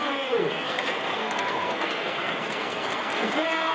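A crowd of many voices calling out and shouting over one another as beans are thrown to them from the stage, with a few long falling cries standing out about half a second in and near the end.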